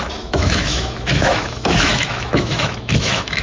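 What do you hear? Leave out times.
Raw peanuts being stirred with a spoon in a pot of melted sugar syrup: irregular scraping and rattling.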